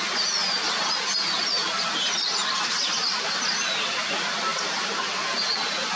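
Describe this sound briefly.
Small birds chirping and twittering in quick, high-pitched calls over a steady outdoor hiss.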